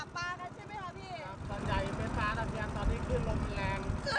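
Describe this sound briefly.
A high voice singing in long, sweeping lines over the low running of a small fishing boat's engine.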